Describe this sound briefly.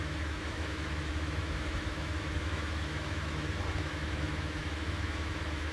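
A motor running steadily, a constant low hum with a fixed tone above it and no change in speed.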